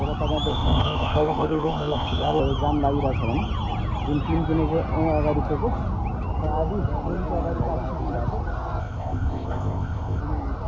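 A marching crowd shouting and chanting together, with high wavering tones sounding over the voices during the first few seconds.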